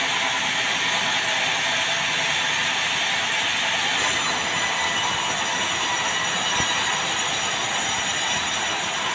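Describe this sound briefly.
Sawmill band saw running steadily as the log carriage moves a hollow, rotten-cored log through the blade to saw off a board.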